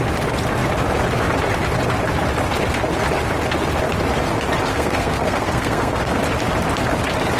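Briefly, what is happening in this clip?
Steady rain falling, with many small drop impacts.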